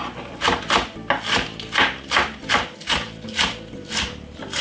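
Knife chopping spring onion on a cutting board: a run of quick, even knocks, about three a second.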